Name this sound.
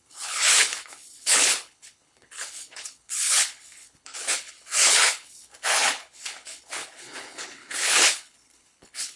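knife cutting paper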